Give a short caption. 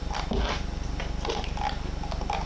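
Steady low hum with scattered soft, brief clicks from a computer mouse as web pages are opened.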